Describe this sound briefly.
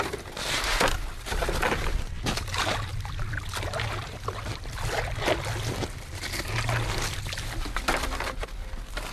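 Lake water sloshing and dripping, with heavy ice blocks scraping and knocking, as blocks of freshly cut lake ice are hauled out of the water and stacked on a wooden pallet.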